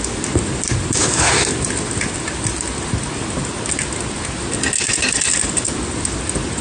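Russian dwarf hamster crunching on a dried worm: faint, crisp clicking bites in short clusters, with a short run about a second in and a denser, louder run about five seconds in.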